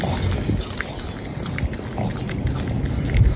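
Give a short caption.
A small long-haired dog licking a fresh cut on a person's forearm: quick, wet lapping and smacking clicks from its tongue.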